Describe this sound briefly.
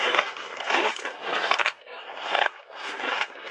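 Close-miked crunching and chewing of ice coated in milk powder and matcha powder.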